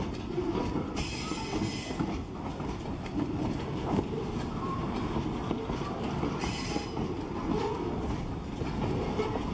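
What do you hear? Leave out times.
Freight cars of a long freight train, log-loaded flatcars and covered hoppers, rolling past close by: a steady rumble of steel wheels on the rails with clickety-clack over the joints.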